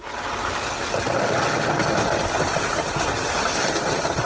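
Loose gravel pouring from a bag and rattling into a pit being filled around a sump basin, getting loud about a second in and then running on steadily.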